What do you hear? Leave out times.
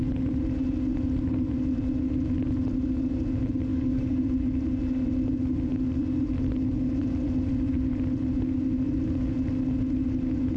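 Electric motor and propeller of an RMRC Strix Strato-Surfer FPV wing giving a steady drone in cruising flight, heard from the camera mounted on the airframe, with wind rushing underneath.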